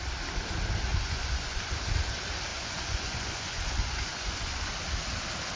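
Waterfall spilling over a tall rock ledge onto the rocks below: a steady rushing hiss of falling water.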